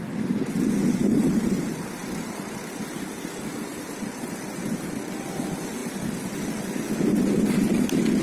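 Outdoor street ambience: a low rumble that swells about one and a half seconds in and again near the end.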